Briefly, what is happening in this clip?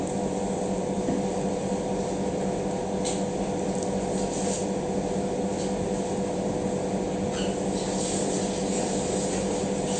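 Steady mechanical hum in a small room.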